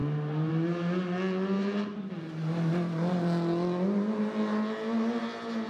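Small hatchback slalom race car's engine revving hard as it pulls away, the pitch climbing, dropping at a gear change about two seconds in, then climbing again. The sound fades near the end as the car draws away.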